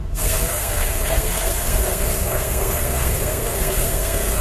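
Compressed air hissing steadily from an air chuck pressed to a light aircraft's wing fuel-tank filler, starting about half a second in and cutting off sharply near the end. The tank is being pressurized to push fuel through the dry lines to the fuel sump.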